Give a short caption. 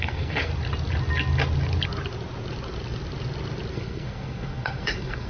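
A wooden spoon clinking against a glass bowl and stirring the soy-milk broth of kongguksu, with a few sharp clinks scattered through.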